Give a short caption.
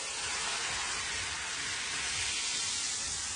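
Hot oil with fried garlic and cumin poured into a pot of split pea dal, hissing and sizzling loudly as it hits the liquid: the tempering (tarka) of the dal. The hiss starts suddenly at full strength and dies down slowly.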